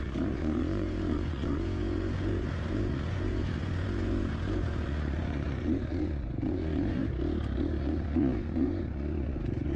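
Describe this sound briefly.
2023 KTM 350 XC-F, a single-cylinder four-stroke dirt bike, being ridden, its engine note rising and falling with the throttle, with frequent knocks and rattles.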